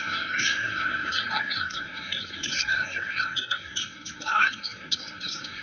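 Arena crowd din during live basketball play, with many short squeaks of sneakers on the hardwood court and the ball bouncing.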